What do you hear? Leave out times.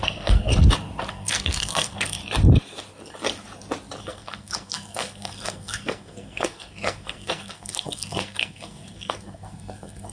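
Fingers squeezing and mixing cooked rice on a plate and picking up crisp stir-fried vegetable stems, giving many small sticky clicks and crunches.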